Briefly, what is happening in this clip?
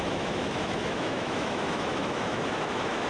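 Ocean surf washing in a steady rush of noise.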